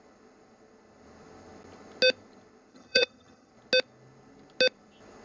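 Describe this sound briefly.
ATM key-press beeps: ten short beeps, all at the same pitch, each confirming a button or keypad press.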